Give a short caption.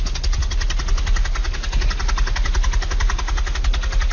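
Felting needle stabbing again and again through white wool roving into a foam mat to attach it, sped up into a dense, rapid run of pokes with a few short pauses.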